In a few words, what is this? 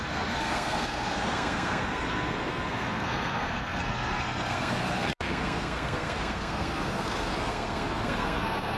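traffic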